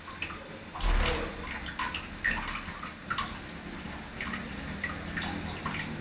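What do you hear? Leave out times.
Vortice window-mounted exhaust fan running with a steady low hum, amid scattered light drip-like ticks.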